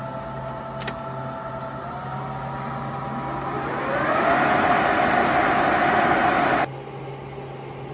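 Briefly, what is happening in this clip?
Cooling fans of an HP ProLiant DL580 G4 server whirring with a steady hum, spinning up during power-on self-test.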